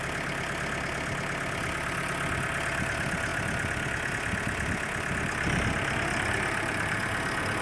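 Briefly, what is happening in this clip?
Kubota M108S tractor's diesel engine idling steadily.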